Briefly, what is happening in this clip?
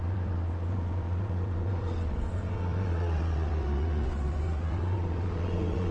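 Engine of a small snow-clearing machine with a bucket, running steadily, heard from inside its cab.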